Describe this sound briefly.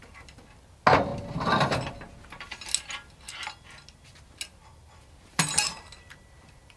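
Metal clanking and ratcheting from a portable band sawmill's hand-set log clamps and dogs as the log is secured, with no engine running.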